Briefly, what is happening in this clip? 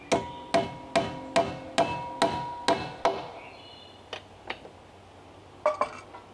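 A hammer driving a nail into an overhead log beam.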